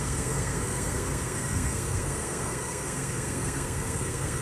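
Vehicle engine idling steadily: a constant low hum with no change in speed.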